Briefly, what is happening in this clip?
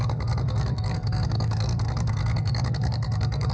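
Cammed LS V8 of a Chevy S-10 burnout truck, with zoomie headers out through the hood, idling loudly.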